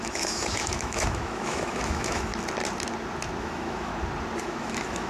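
Plastic snack packets crinkling and crackling as they are handled and sorted, with dense clusters of sharp crackles in the first second or so and around the middle, thinning out toward the end.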